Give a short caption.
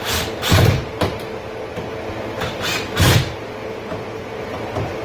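Cordless drill driving 1.5-inch drywall screws through a 3-inch PVC pipe into a wooden board, in short bursts.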